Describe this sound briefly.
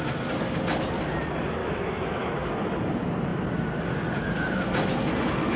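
Roller coaster train rumbling and rattling along its track, with separate clacks and a couple of short wheel squeals.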